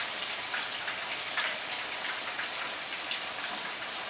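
Batter-coated chicken pieces frying in hot oil in a pan: a steady sizzle with scattered crackles and pops.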